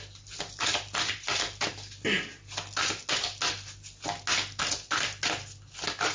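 A deck of oracle cards being shuffled by hand: a quick, uneven run of papery card snaps and slaps, several a second, over a low steady hum.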